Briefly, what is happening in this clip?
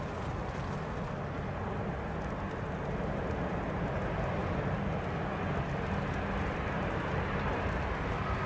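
Wind buffeting the microphone in heavy rain, a steady low rumble, while an Airbus A220-100 jet lands.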